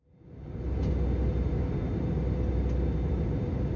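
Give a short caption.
Airbus A320 cabin noise: a steady low rumble of engines and airflow with a faint steady hum.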